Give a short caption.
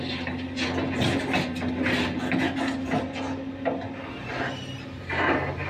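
A heavy machine's engine running steadily, with irregular scraping and knocking over it.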